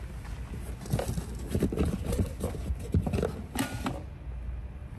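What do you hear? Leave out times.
Handling noises on the truck's rubber floor mats: rustling and light knocks as a hand moves over them.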